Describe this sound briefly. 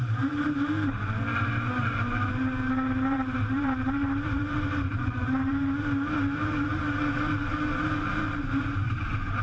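Vauxhall C20XE 2.0-litre four-cylinder race engine on individual throttle bodies, heard loud from inside the cabin, revving hard, its pitch climbing and falling again and again as the sequential gearbox is shifted.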